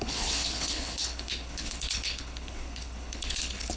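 Computer keyboard typing: about ten light, irregular keystrokes as a text caption is edited, over a low steady hum.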